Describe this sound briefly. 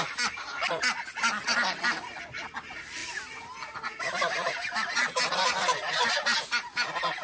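A mixed farmyard flock of domestic geese, ducks and chickens calling over one another, with the geese honking loudest.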